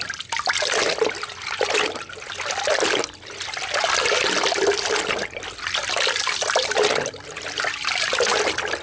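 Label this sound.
water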